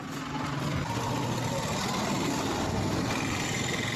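Small vehicle engine running steadily, louder in the second half, with a thin high whine near the end.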